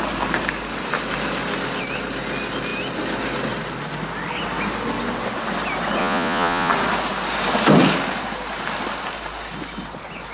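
A vintage car drives up and slows to a stop, its engine note falling, with faint chirps in the background. Later a car door slams shut once with a loud knock.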